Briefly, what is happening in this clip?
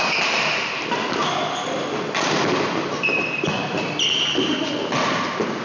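Badminton doubles rally: sharp racket hits on the shuttlecock and thudding footsteps, with many short, high squeaks of sneakers on the court floor.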